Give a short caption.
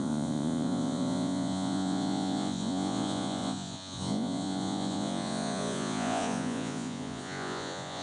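Drag cars launching off the line and accelerating hard down the strip.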